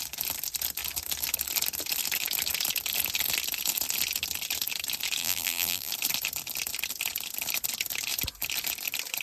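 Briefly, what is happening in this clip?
Oil sizzling and crackling in a wok.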